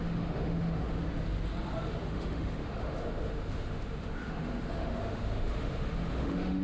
amsterdam, vijzelstraat, traffic and bells
different kind of traffic passing by. in the distance an hour bell
international city scapes - social ambiences and topographic field recordings
Amsterdam, The Netherlands, July 2010